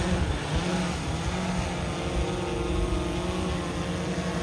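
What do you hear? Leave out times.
SwellPro quadcopter fishing drone's motors and propellers spinning up for takeoff.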